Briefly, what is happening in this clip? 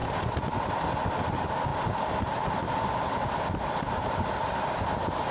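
Steady running noise inside a DR2700 diesel railcar as it passes through a station at speed: the engine and the wheels on the rails make an even rushing drone with no breaks.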